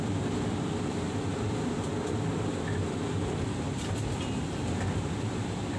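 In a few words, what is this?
ambulance siren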